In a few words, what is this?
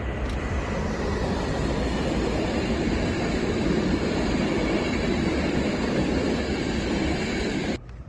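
train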